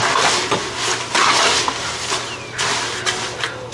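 Garden fork scraping and pushing through a wet cob mix of clay, sand and straw in a wheelbarrow, in several separate strokes, the loudest about one and a half seconds in.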